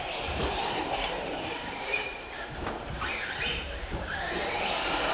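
Electric RC short-course trucks running on an indoor track, their motors whining up and down in pitch as they accelerate and brake.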